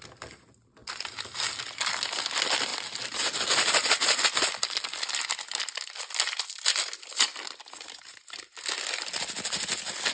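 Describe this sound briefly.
Plastic candy wrappers crinkling and tearing as they are handled and opened, in irregular bursts with short pauses.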